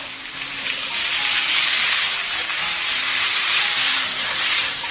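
Sliced bitter melon, carrot and wood ear mushroom sizzling in hot oil in a wok over high heat while being stir-fried with a spatula: a steady frying hiss.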